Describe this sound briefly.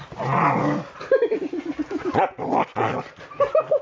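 Puppies yipping and whimpering in rough play at close range.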